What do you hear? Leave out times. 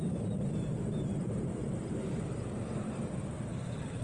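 Rumble of F-16 fighter jet engines passing out of sight.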